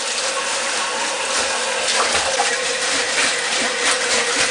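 Rubber plunger pumped in a toilet bowl full of water: a run of quick sloshing splashes and squelches, over a faint steady tone.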